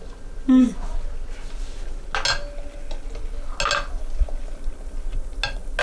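A metal ladle stirring punch with ice and frozen cranberries in a cut-glass punch bowl, clinking against the glass a few times, a second or two apart, with a short ringing from the bowl.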